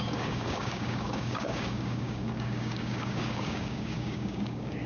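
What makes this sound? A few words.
propeller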